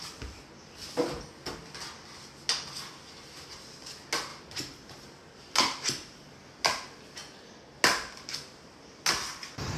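Swim fins slapping on a hard tiled floor as a child moves about in them: irregular sharp slaps, about one or two a second.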